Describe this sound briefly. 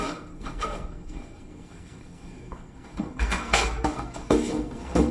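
Plastic jars, lids and blade bases of a bullet mixer grinder clicking and knocking against each other and the table as they are handled, with a jar twisted onto the motor base; irregular clatter with louder knocks in several clusters. The motor is not running.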